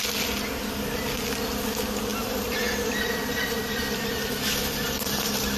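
Many bees buzzing steadily while they forage among the blossoms of a flowering tree: a continuous low hum. A single short click sounds about four and a half seconds in.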